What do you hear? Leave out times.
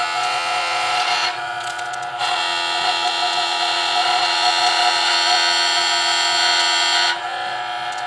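Hoover U5280-940 vacuum's bare universal motor spinning at high speed, a steady high-pitched whine with many tones.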